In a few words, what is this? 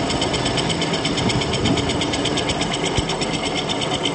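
lathe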